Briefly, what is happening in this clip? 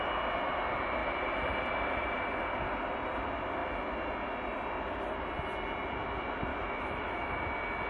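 Antonov An-225 Mriya's six D-18T turbofan engines at takeoff power, a loud steady rumble with a high whine, as the aircraft rolls down the runway and climbs away.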